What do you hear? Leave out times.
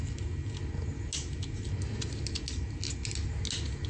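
Small irregular clicks and taps of plastic parts being handled as an N scale freight car's body is fitted onto its frame, over a low steady hum.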